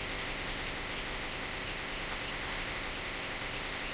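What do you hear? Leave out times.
A steady high-pitched whine over constant hiss.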